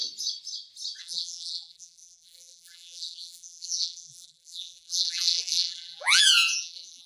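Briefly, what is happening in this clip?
Indian ringneck (rose-ringed) parakeet calling on and off with short, high chirps, broken up by a few louder shrill calls that swoop in pitch.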